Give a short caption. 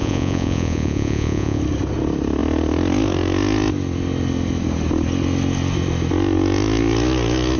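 Enduro motorcycle engine running hard and continuously, its pitch rising and falling as the throttle opens and closes.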